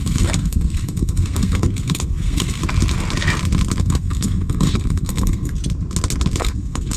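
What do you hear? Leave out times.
Wood fire crackling, with sharp irregular pops and snaps over a steady low rumble.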